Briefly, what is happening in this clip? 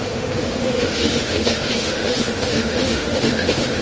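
Stir-frying in a wok: a metal ladle or spatula clacks and scrapes against the pan over steady sizzling, under a steady hum.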